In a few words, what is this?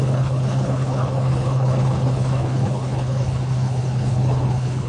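engine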